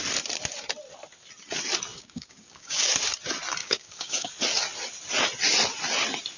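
Dry leaves, grass and twigs rustling and crackling in irregular bursts as someone pushes on foot through dense undergrowth, louder from about three seconds in.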